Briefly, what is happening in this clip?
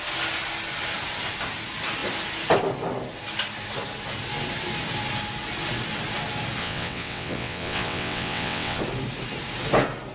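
Wravor band saw mill running with a steady, loud hiss of sawing, over a faint low hum, with a few sharp knocks of wooden boards being handled.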